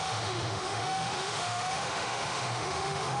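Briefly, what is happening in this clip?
Modified 4x4 gas-class Chevrolet pickup's engine running hard at high revs, pulling a weight-transfer sled. The pitch holds steady.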